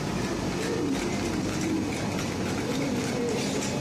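Small metal spatula stirring pink acrylic in a small mixing cup, making faint light clicks and scrapes against the cup, over a low wavering background sound.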